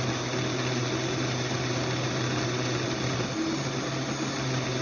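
Countertop blender motor running steadily, blending tomato sauce with chunks of pepper, onion and mushroom; the hum dips briefly about three and a half seconds in and again near the end.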